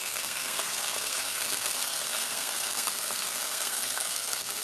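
Canned tuna, onion and garlic sautéing in oil in an aluminium wok: a steady frying sizzle.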